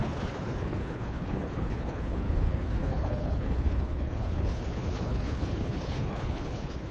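Ocean surf breaking and washing over shoreline rocks, with wind rumbling on the microphone.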